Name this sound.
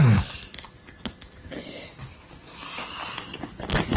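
human groan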